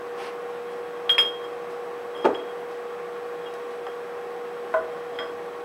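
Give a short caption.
Heavy steel weights and a sledgehammer being set down on a wooden glue-up jig: scattered knocks and metal clinks, some ringing briefly.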